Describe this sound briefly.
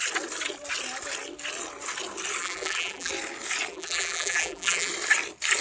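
Cow being hand-milked into a steel bucket: jets of milk squirting into the pail, a hissing splash that swells and dips with each squeeze of the teats.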